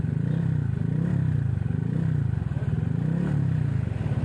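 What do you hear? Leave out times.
Honda Vario scooter's single-cylinder four-stroke engine idling through an aftermarket SKR racing muffler.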